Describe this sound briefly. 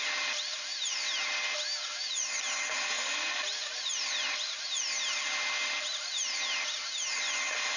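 Ryobi JM83K corded biscuit joiner running with a steady high whine, its blade plunged again and again into the edges of 3/4-inch red oak boards to cut biscuit slots.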